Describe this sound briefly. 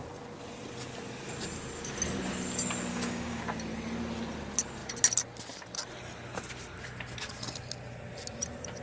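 Keys jangling and clicking as a key is worked into the lock of a metal door, among scattered sharp clicks and knocks.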